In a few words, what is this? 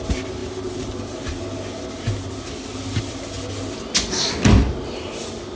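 dishwasher door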